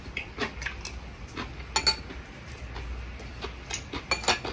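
Metal spoon and chopsticks clinking and tapping against a ceramic rice bowl and side-dish plates during a meal. The taps come irregularly, with the sharpest clinks about two seconds in and a quick cluster near the end.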